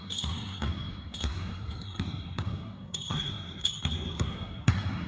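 A basketball being dribbled on a hardwood gym floor in a cone drill: irregular bounces, roughly one or two a second, several followed by a short high-pitched ring.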